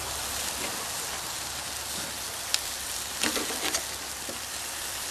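Chicken thighs sizzling steadily on the hot grate over charcoal, their fat spitting, with a few light clicks and knocks around the middle.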